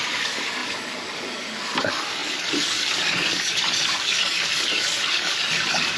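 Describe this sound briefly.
Water running and splashing in a kitchen sink.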